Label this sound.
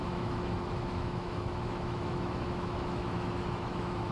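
outboard motor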